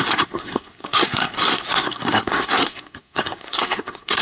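Plastic and cardboard toy packaging being handled and pulled open: irregular crinkling, rustling and scraping in short bursts with brief pauses.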